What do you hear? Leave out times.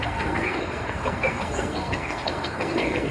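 Birds calling in the background.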